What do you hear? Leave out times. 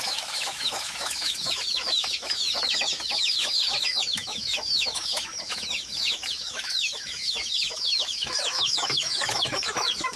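A flock of ducklings peeping continuously in rapid high-pitched falling chirps, with hens clucking among them.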